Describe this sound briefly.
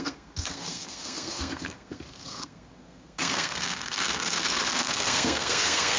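A cardboard box and its paper packaging being opened and handled: stretches of rustling, rubbing and tearing, with a few sharp knocks.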